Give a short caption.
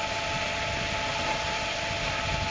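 Diamond wire saw running steadily while cutting through heavily reinforced concrete: a constant mechanical whir with a steady hum.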